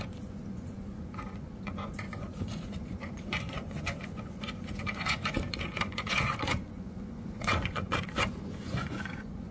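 Plastic support material being snapped and pulled off a 3D-printed figure by hand: a run of sharp clicks and crackles, loudest in the middle, over a steady low hum.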